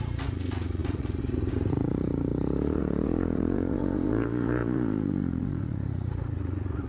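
Bajaj Pulsar's single-cylinder engine through an aftermarket exhaust as the bike is ridden slowly and slows further. The engine note rises to a short rev about four and a half seconds in, then drops back to a low, steady beat.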